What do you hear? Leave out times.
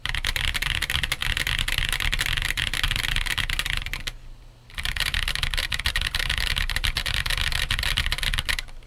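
Monsgeek M1 aluminum gasket-mount keyboard, stock.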